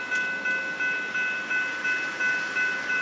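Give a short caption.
Grade-crossing warning bell ringing in a steady, even beat while a passenger train's bilevel cars roll past, gathering speed as the train pulls out.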